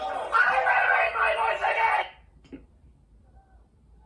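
People talking, cut off suddenly a little over halfway through, leaving near silence.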